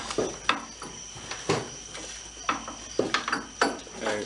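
Irregular metallic clinks and knocks of truck front-suspension parts as the upper control arm's ball joint is worked by hand into the steering knuckle.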